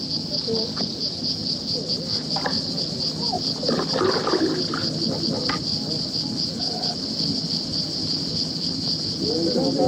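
Insects chirring in a steady, high, pulsing drone, with faint distant voices and a few light knocks underneath.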